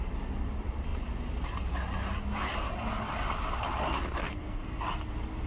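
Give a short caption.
Slow city traffic heard from a moving e-bike: a steady low rumble of car engines and tyres, with engine pitch rising and falling now and then and a few short knocks.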